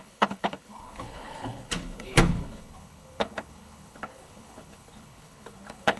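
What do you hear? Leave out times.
Hard plastic Littlest Pet Shop toy figures tapped and knocked on a wooden tabletop as they are moved by hand.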